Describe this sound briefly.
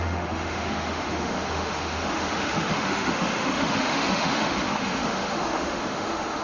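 Trams running along a ballasted track, with steady wind noise and rumble on the microphone.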